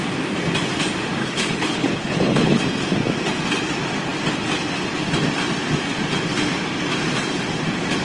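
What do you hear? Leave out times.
Freight train of ČD Cargo hopper wagons rolling past, the wheels clicking steadily over the rail joints with an occasional light squeal.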